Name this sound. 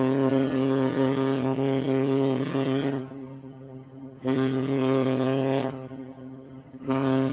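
ship horn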